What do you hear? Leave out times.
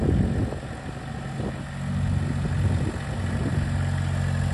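Iseki TXG23 compact tractor's 1.1-litre three-cylinder diesel engine running steadily while the tractor drives with a snowplow mounted.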